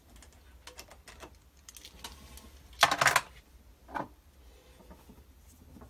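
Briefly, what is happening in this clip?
Small padlock and circuit breaker lock-off clip being unfastened by hand and with a screwdriver: scattered light clicks and rattles.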